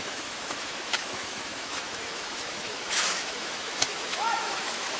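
Tropical forest ambience heard while walking along a forest path: an even hiss with a few short high insect-like tones, light footfalls and brushing of leaves, a louder rustle about three seconds in, and a short chirp-like call near the end.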